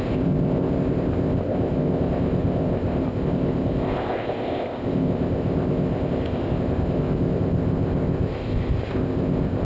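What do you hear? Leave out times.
Heavy wind buffeting the action camera's microphone as the bike moves at speed: a loud, steady, low rumbling rush that drops briefly a few times.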